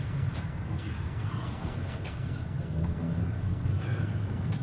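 Tram running along street track, heard from on board: a steady low rumble of wheels and running gear, with a few sharp clicks and rattles.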